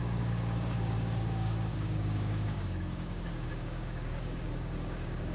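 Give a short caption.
Tractor engine running steadily while pulling a wheel hay rake through cut hay.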